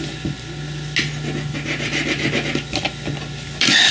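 A metal ring being rubbed and scratched across a testing stone in a scratch test for sterling silver. It is a faint, uneven scraping with a sharp click about a second in, and a sudden louder noise starts near the end.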